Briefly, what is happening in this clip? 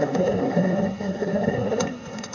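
Needle file rasping back and forth in a slot cut through a small steel plate held in a bench vise, stroke after stroke with short breaks between them.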